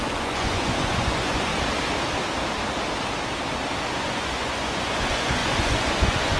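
Steady wind noise on the microphone: an even hiss with a light rumble underneath.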